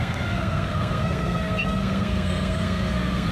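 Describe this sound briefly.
FPV quadcopter's brushless motors and propellers buzzing in flight, heard from on board. The pitch swells and dips with the throttle.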